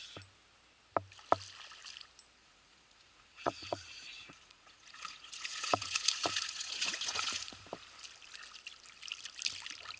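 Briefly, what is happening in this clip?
Water splashing and sloshing in bursts, broken by sharp clicks and knocks.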